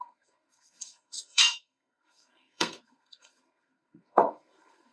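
Stand mixer's dough hook being pulled off and lifted out of the stainless steel bowl: a few short metallic clinks and knocks, the loudest about one and a half seconds in.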